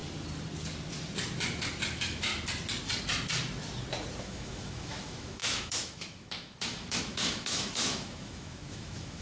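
Sharp taps struck on the heel during a heel-spur massage: a quick run of light taps, about five a second, then about eight louder strikes near the middle, over a steady low hum.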